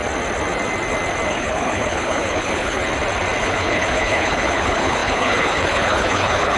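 Large jet aircraft's engines running at taxi power: a steady rush with a faint high whine, growing slowly louder.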